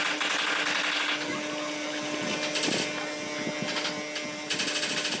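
Benchtop hollow-chisel mortiser cutting a square mortise into a wooden block. The motor runs with a steady hum, and two spells of rapid chattering come as the chisel and auger bite into the wood: one at the start and one about four and a half seconds in.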